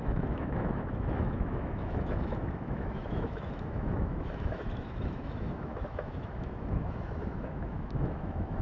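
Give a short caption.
Wind buffeting the GoPro's microphone: a loud, steady rumbling noise with a few faint clicks.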